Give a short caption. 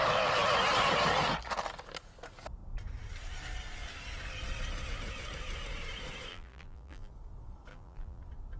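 Handheld powered earth auger boring into dry, sandy soil.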